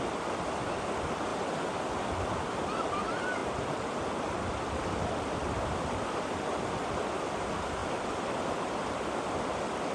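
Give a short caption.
Shallow rocky river rushing over boulders in small rapids: a steady wash of water.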